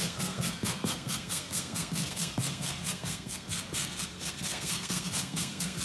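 Quick, faint back-and-forth rubbing strokes, about four or five a second, on the partly set joint compound at the edge of a drywall patch as it is feathered into the surrounding wall texture.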